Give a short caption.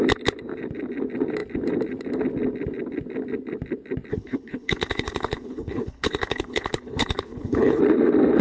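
Paintball markers firing: scattered single shots.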